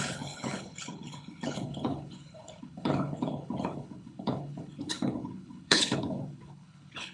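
Metal spoon scraping and clinking against an aluminium wok while stirring and tossing cooked fern leaves, in irregular strokes with a sharp clink about five and a half seconds in.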